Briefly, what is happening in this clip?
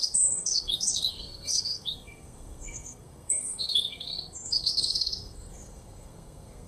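Several songbirds singing in short phrases of chirps and whistles.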